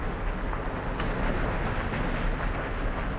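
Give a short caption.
Mountain bike rolling over loose gravel and dirt: a steady rumble of the tyres with wind noise on the microphone.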